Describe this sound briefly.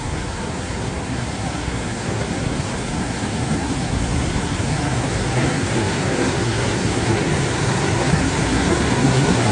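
Mountain stream rushing and splashing over boulders in small cascades, a steady rush that grows gradually louder.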